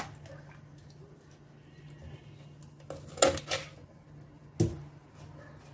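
Kitchen knife cutting the head off a small common pandora fish on a wooden cutting board: a cluster of sharp cutting clicks about three and a half seconds in, then a hard knock of the blade on the board near five seconds.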